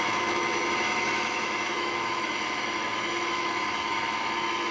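Ron Popeil electric pasta maker running, its motor giving a steady, loud drone as it mixes and pushes dough out through the die. It eases slightly about a second in and then holds steady.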